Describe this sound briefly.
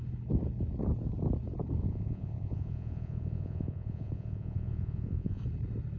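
Small tractor's engine running steadily under a heavy load of sugarcane, pulling slowly over rough ground.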